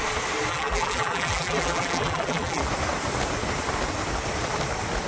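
Kumbh Express passenger train running along the line: a loud, steady rumble and rattle of the train in motion.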